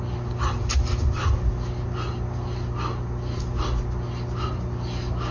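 A man breathing hard during push-ups, a short breath out with each rep, roughly one a second, over a steady low hum. A few soft knocks come about a second in.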